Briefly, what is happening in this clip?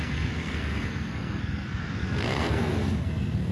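Several motocross dirt bikes racing along the track and over a jump, their engines revving up and down in pitch and growing steadily louder as they come closer.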